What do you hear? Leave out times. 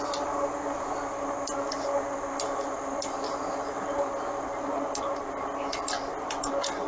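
Electric bike's hub motor whining steadily under power while riding, with scattered sharp clicks and ticks from the bike over the road.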